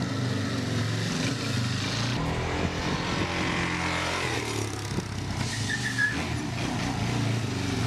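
Supermoto motorcycle engine running in second gear with a steady note while the rider locks the rear brake and slides the rear tyre across concrete, with a hiss of tyre scrub over the engine.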